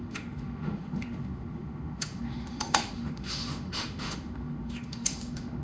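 Boiled blue crab shell cracking and snapping in the fingers as the legs are broken apart and the meat pulled out, mixed with mouth sounds of sucking and chewing. Scattered sharp clicks and short crackles, the loudest a single snap about three seconds in.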